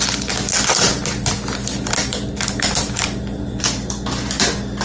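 Trading cards and a foil card-pack wrapper being handled: an irregular run of light clicks and crinkles, the loudest about a second in.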